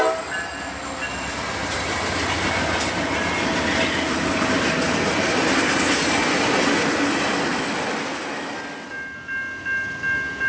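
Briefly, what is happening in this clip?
Norfolk Southern diesel freight locomotives sounding their multi-note air horns in several blasts, with the rushing, clattering noise of passing locomotives and cars between them.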